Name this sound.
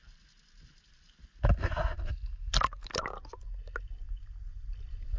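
underwater water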